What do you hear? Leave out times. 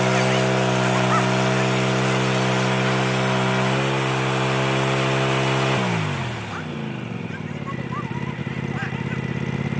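Wood-Mizer LX150 portable sawmill running steadily under load as its band blade cuts along a log, an even engine hum under a hiss of sawing.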